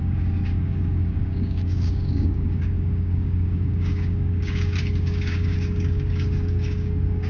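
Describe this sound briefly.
Cabin noise of a GWR Class 800 train on the move: a steady low rumble, with a faint whine that rises slowly in pitch as the train gathers speed.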